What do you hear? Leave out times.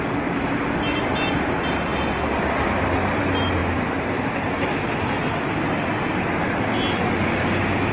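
Busy multi-lane city road traffic of cars, buses, motorbikes and auto-rickshaws: a steady wash of engine and tyre noise.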